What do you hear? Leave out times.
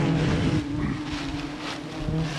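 Dense buzzing of a swarm of wasps flying close around an exposed paper nest, a low, wavering drone, with rustling and crackling from the nest's papery envelope being handled a few times.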